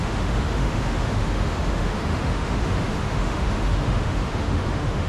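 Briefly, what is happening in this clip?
Whitewater rushing loudly and steadily through a class 2 river rapid over rock ledges.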